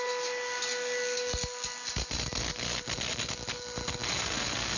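Homemade Tesla coil spark gap circuit powered up: a steady high whine, then sharp irregular spark snaps from about one and a half seconds in, building after about four seconds into a continuous loud crackling hiss as the spark gap fires.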